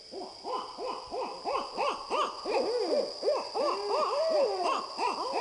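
Several barred owls caterwauling, the 'monkey chatter': a fast jumble of overlapping hoots and rising-and-falling cackling calls. This is the calling typical of territorial disputes or breeding behavior.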